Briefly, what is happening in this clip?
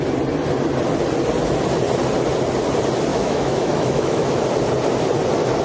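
Steady rush of jet engine and airflow noise heard inside the cockpit of a Blue Angels F/A-18 Hornet in flight.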